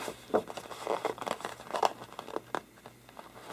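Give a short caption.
A large sheet of posterboard being pressed flat by hand and bent up along one edge, giving an irregular string of short crackles and rustles.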